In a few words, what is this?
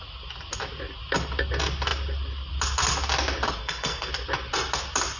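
plastic repair gun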